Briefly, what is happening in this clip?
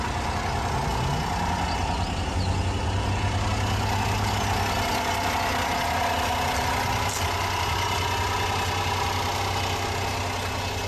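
1997 Honda Acty mini truck's small three-cylinder engine idling steadily.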